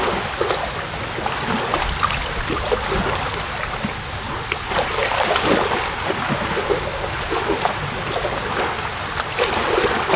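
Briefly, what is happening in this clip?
Water running and splashing, with many small splashes rising and falling in uneven swells.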